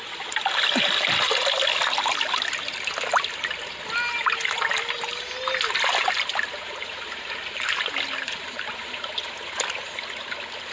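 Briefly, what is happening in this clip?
Shallow running stream trickling while vegetables are rinsed in it by hand, with irregular splashes as tomatoes and onions are swished about and water pours off a bunch of greens lifted out of the stream.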